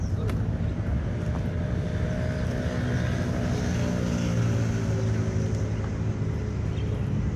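A passing engine hum that swells to its loudest about halfway through and drops slowly in pitch as it passes, with a few faint clicks.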